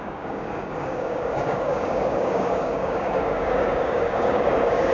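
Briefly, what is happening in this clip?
Tokyu 3000 series train's Toshiba IGBT VVVF inverter and traction motors whining in several tones that climb in pitch as the train accelerates, with a few sharp clicks from the wheels.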